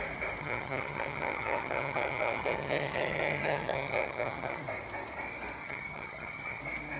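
Large-scale garden-railway model train rolling past on outdoor track, its wheels clicking steadily over the rail joints, loudest about two to four seconds in as the cars pass close. A steady high-pitched drone runs underneath.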